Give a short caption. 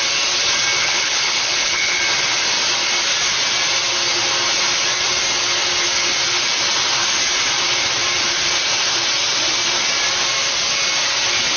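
Angle grinder with a cutoff wheel cutting through 3/16-inch steel rectangular tubing, a loud, steady grinding whine and hiss.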